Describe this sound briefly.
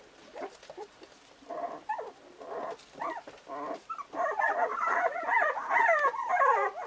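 A litter of four-week-old Parson Russell Terrier puppies yipping and whining in squeaky, overlapping bursts while play-fighting.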